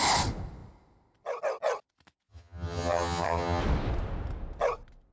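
A swoosh, then three quick dog barks about one and a half seconds in, followed by a longer rushing sound with louder barks in it that dies away about five seconds in.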